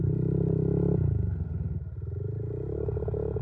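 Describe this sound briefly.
Honda CRF50 pit bike's small single-cylinder four-stroke engine revving up and down as it is ridden around a dirt track, rising and falling with the throttle.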